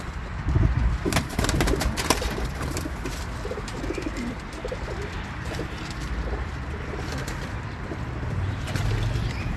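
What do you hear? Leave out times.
Doves cooing in low, short repeated coos.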